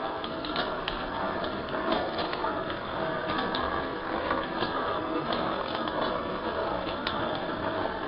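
Model railway locomotive running along the track: the steady mechanical hum of its small motor and gears, with frequent light clicks from the wheels on the rails.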